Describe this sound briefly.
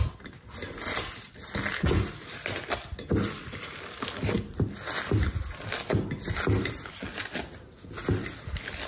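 Hands squeezing and kneading glossy slime loaded with foam beads, sprinkles and glitter: a continuous run of irregular sticky clicks and crackles, with a few louder pops.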